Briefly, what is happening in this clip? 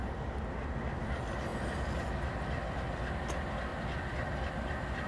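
Freight train with Union Pacific diesel locomotives rolling past.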